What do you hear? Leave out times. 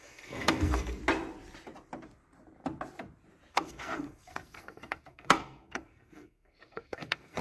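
Irregular plastic clicks, knocks and rattles from a Canon Pixma G3411 inkjet printer being handled by hand, as the black print head cartridge is fitted back into its carriage and the printer's parts are pressed and closed.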